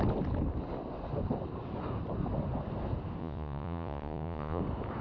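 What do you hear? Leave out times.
Seawater rushing and splashing right against a surfer's GoPro at the waterline, with wind buffeting the microphone.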